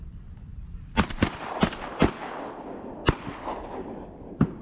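Shotguns fired by three duck hunters at a passing flock of teal: a quick volley of about five sharp shots starting a little over a second in, each trailing off in an echo, then one weaker shot near the end.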